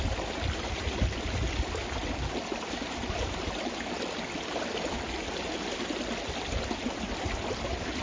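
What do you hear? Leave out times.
Mountain stream running steadily over rocks, swollen after days of winter rain.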